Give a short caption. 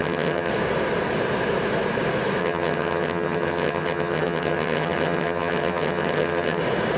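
Leaf blower running flat out.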